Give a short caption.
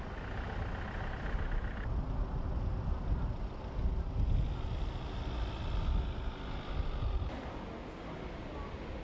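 Outdoor street sound: road traffic running past with a heavy low rumble and indistinct voices.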